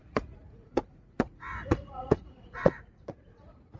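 A hand slapping the tops of cardboard toy boxes: eight sharp slaps, coming in pairs roughly every half second.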